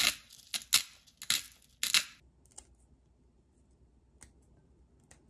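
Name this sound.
plastic bag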